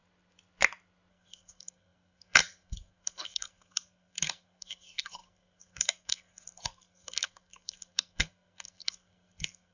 Playing with a milky slime
Playing with a milky/watery slime. Recorded with a Blue Yeti.